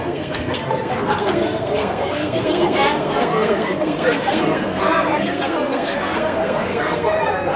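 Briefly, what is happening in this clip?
Indistinct chatter of several people talking at once, voices overlapping throughout.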